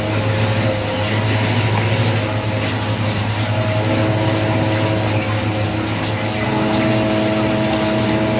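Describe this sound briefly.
Electric pet hair clipper running with a steady buzz while cutting a dog's coat, its higher tones shifting a couple of times as the blade meets the hair.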